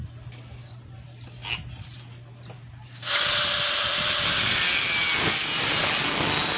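Handheld angle grinder with a thin disc switched on about three seconds in and running steadily and loudly. Before that, only a low hum and a faint tap.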